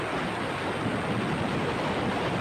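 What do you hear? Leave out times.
Wind blasting over the microphone of a phone carried on a moving vehicle, with road and engine rumble underneath.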